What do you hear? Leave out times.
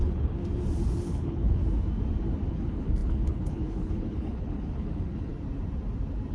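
In-cabin driving noise of a 2023 Audi Q5 with its 2.0-litre turbocharged four-cylinder: a steady low rumble of tyres and drivetrain, with a faint tone that sinks slowly as the SUV slows down.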